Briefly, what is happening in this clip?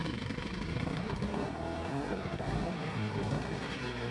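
Jacobsen 321 two-stroke lawn mower engine running.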